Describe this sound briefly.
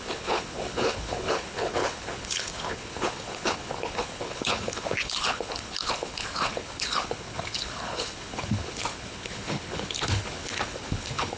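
Crunchy crackers being bitten and chewed.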